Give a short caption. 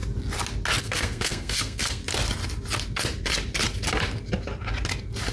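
A deck of oracle cards being shuffled by hand.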